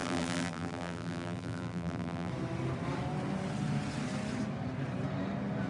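A pack of unlimited banger race cars running and revving their engines together, loud and continuous.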